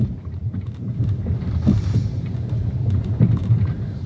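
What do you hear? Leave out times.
A moving vehicle's steady low rumble.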